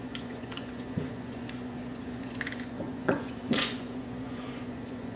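Close-miked chewing and soft, wet mouth sounds of someone eating, with a few small clicks and two sharper ones about three and three and a half seconds in.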